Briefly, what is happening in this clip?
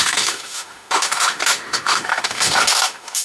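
Small metal and plastic parts of a diecast model car clicking, clinking and scraping as its chassis and engine parts are worked loose with a screwdriver. The ticks and clinks come irregularly.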